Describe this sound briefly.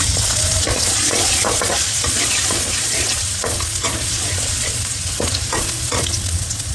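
Minced garlic, shallots and chillies sizzling in hot oil in a metal wok, stirred with a metal spatula that scrapes and clicks against the pan many times.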